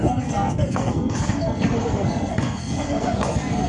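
Voices of players and spectators at an outdoor kabaddi match, with a few sharp impacts about a second in, midway and near the end.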